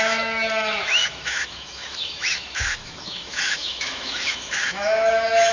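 Sheep bleating: one long bleat at the start and another about five seconds in, with short sharp clicks in between.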